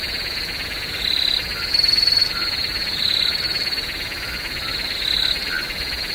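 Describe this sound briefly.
Night chorus of crickets and frogs.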